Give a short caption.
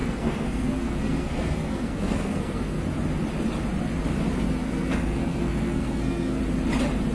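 Inside a LiAZ 5292.21 city bus driving along: a steady low engine and road drone that grows slightly louder, with a few faint clicks and rattles from the cabin.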